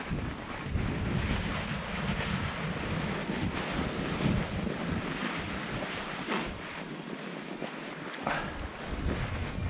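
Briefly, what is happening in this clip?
Specialized Turbo Levo electric mountain bike rolling down a snowy trail, with a steady rush of wind on the microphone and rattle from the bike over the bumps.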